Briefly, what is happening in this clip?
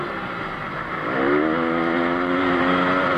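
Honda CRF 250 single-cylinder four-stroke motocross engine heard from on board, revving up hard under full throttle and dropping back when the throttle closes.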